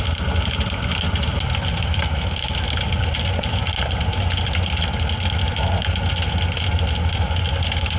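Underwater ambience: a steady low hum with scattered, irregular crackling clicks.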